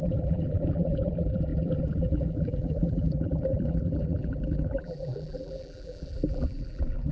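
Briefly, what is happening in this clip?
Scuba diver breathing through a regulator, heard underwater. Each breath is a short hiss on the inhale.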